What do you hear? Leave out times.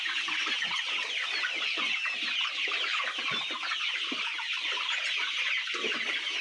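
A large flock of brown hens clucking and chirping all at once, a dense steady chatter of many overlapping calls.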